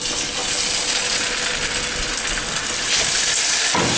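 Coated rabbit fillets sizzling as they are laid into hot olive oil in a frying pan. The sizzle grows louder about three seconds in as more pieces go in, and there is a single light knock near the end.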